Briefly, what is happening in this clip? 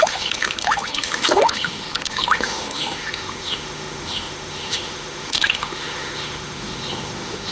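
Husky dabbling his muzzle in shallow pool water: scattered gurgles, plops and small splashes as he blows bubbles and noses after a floating toy.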